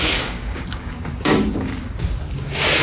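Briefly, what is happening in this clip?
A sharp click.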